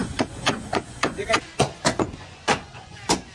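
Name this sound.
hammering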